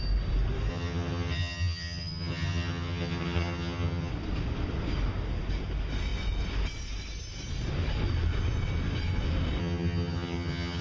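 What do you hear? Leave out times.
A passing freight train's diesel locomotive air horn sounds three chords.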